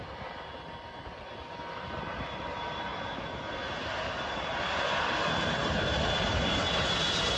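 A twin-engine jet airliner's engines at takeoff power during the takeoff roll, growing steadily louder as the aircraft draws nearer. A high, steady fan whine sits over the rushing engine noise, and the low rumble fills in during the second half.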